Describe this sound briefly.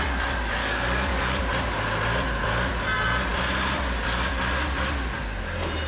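Busy city road traffic: the engines of passing vehicles run with a continuous low rumble.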